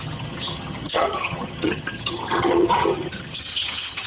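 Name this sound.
frying oil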